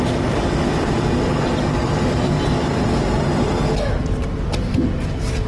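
Steady outdoor background noise with no clear single source. It drops quieter about four seconds in, after which a few faint clicks are heard.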